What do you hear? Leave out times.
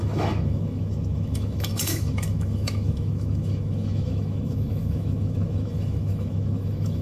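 Steady low hum.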